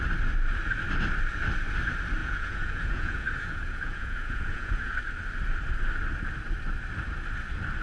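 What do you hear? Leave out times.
Car driving on a snow-packed road, heard through a camera mounted outside on the bonnet: wind buffeting the microphone over a low rumble of engine and tyres, with a steady high whine throughout.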